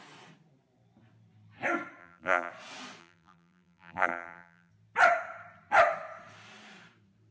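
German Shepherd puppy barking: five sharp barks, two in quick succession about two seconds in, then three more roughly a second apart.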